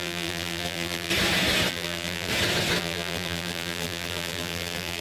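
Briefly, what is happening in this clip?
Antique steam traction engine running steadily, belted to a sawmill, with the mill's machinery running alongside: a dense, even mechanical clatter with a wavering hum, unchanged throughout.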